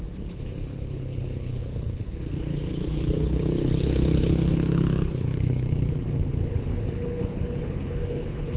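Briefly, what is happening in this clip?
Steady low rumble of wind and road noise on a moving bicycle's action camera.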